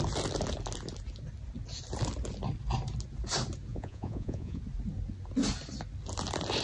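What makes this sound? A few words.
packaging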